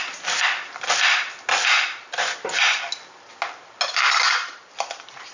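Knife slicing through a white onion, each cut ending with a knock on a plastic cutting board, in a steady run of about nine cuts, a little under two a second.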